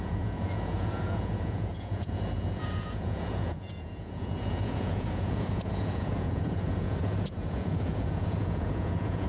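Freight train of covered hopper cars rolling past close by: a loud, steady rumble of steel wheels on the rails, with a few sharp clanks and brief faint high wheel squeals.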